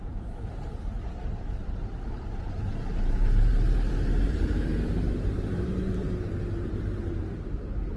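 Motor vehicle running on a road, with a steady low rumble. It swells about three seconds in, and an engine note holds over the next few seconds before easing.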